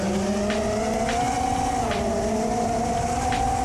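FPV mini quad's brushless motors and propellers whining in low, fast flight: a loud whine of a few steady tones whose pitch drifts up and down with the throttle.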